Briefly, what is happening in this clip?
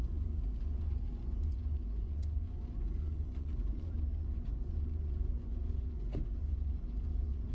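Car engine idling steadily, heard from inside the parked car's cabin as a loud low rumble.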